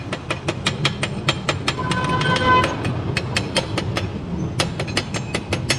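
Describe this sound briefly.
Chipping hammer knocking slag off a freshly laid stick-weld bead on steel plate.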